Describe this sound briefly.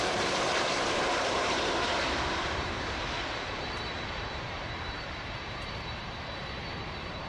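Airbus A330 jet airliner on final approach passing close by, its engines a loud, steady rush with a whine that drifts down in pitch as it goes past.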